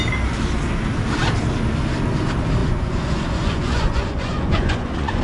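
Webbing tie-down strap being pulled down off a flatbed load, sliding and rustling with a few faint clicks, over a steady low rumble.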